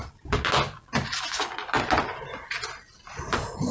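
A clear plastic set square and pencil being handled on a sheet of pattern paper: a few light knocks and scrapes as the set square is slid and lifted off the paper, the sharpest knock a little under a second in, with soft paper rustle between.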